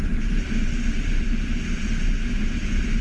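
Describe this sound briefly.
Steady rushing wind and road rumble of a velomobile rolling along at speed, heard from a camera mounted on its body.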